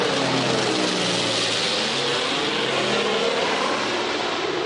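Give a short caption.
Twin-propeller amphibious water bomber flying low overhead.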